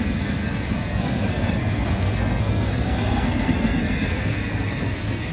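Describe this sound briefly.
Double-stack container well cars of a CSX intermodal freight train rolling past, a steady rumble of steel wheels on rail.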